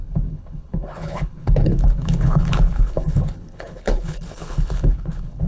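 Cardboard trading-card hobby box being handled and its lid worked open: scattered light taps, scrapes and soft rustling of cardboard under fingers.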